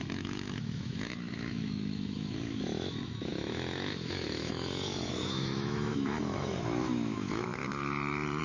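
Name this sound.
motorcycle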